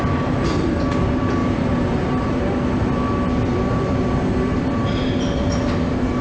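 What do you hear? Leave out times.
Automated stator-winding machinery for an electric motor running: a steady mechanical hum with a faint high whine and a few light clicks.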